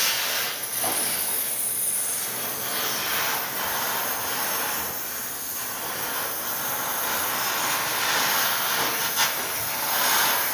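Gas welding torch flame hissing steadily while welding a steel heating pipe joint, with a couple of sharp clicks.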